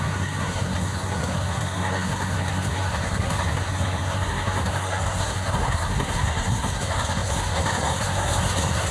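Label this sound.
combine harvester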